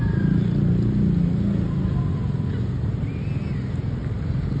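Road traffic: car and motorcycle engines running in a steady low rumble.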